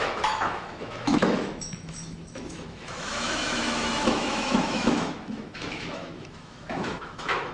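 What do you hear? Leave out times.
Workshop building noises as wood and scrap parts are handled.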